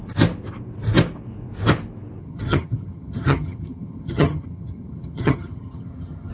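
Chef's knife slicing rounds off an eggplant, each stroke ending in a sharp knock on the cutting board: seven even strokes about three-quarters of a second apart, stopping near the end.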